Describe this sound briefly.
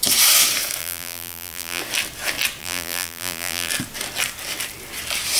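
A silicone spatula stirs sesame seeds into a sticky cookie dough in a mixing bowl. It makes a gritty, crackling scrape and squish in irregular strokes.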